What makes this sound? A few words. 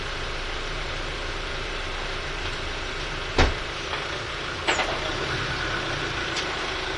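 knock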